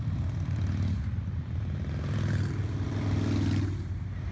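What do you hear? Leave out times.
A steady procession of touring and cruiser motorcycles rumbling past one after another.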